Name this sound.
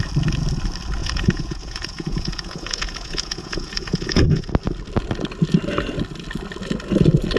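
underwater water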